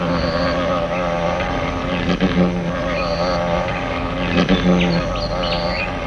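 Male thynnid wasp's wings buzzing steadily, with a slightly wavering pitch, as it grips the hammer orchid's wasp-shaped lip in a mating attempt.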